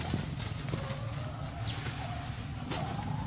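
Two short, high-pitched animal squeaks, one about two seconds in and another about a second and a half later, over a steady low background hum and a few faint clicks.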